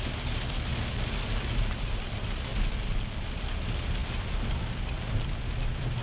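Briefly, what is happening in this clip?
Heavy rain beating on a car's windshield and roof, heard from inside the cabin of the moving car, over the low rumble of tyres on a wet road.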